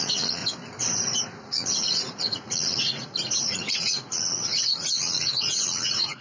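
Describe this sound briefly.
Masked lovebirds chattering with fast, shrill chirps.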